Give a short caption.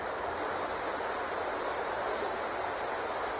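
A steady rushing noise.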